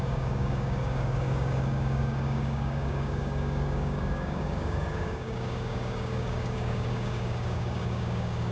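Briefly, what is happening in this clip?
Engine and drivetrain of a vintage M37 off-road wrecker truck running steadily at road speed, with wind and tyre noise.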